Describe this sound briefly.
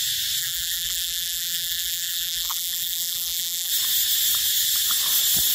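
Steady, unbroken high-pitched insect chorus of forest cicadas or crickets.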